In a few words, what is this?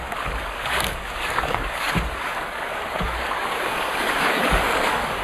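river water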